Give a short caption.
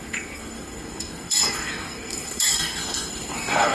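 Metal spoon clinking against a ceramic bowl of curry while scooping, three sharp clinks with a short ringing.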